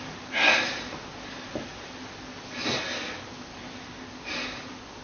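A man breathing hard through his open mouth, catching his breath after an abdominal exercise: three heavy breaths about two seconds apart, the first the loudest.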